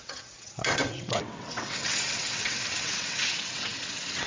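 Beef chuck searing in hot fat in a stainless steel skillet: a short clatter about a second in, then a steady loud sizzle from about two seconds in as the meat lies in the pan.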